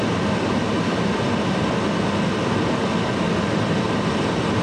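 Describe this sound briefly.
Steady flight-deck noise of a Boeing 757-200ER on final approach: a loud, even rush of air and engine sound with a thin high whine running through it.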